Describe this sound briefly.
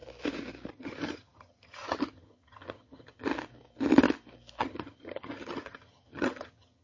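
Freezer frost being bitten and chewed close to the microphone: a steady run of crisp, soft crunches.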